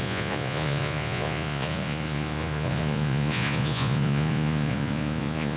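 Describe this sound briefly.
Car engine running steadily.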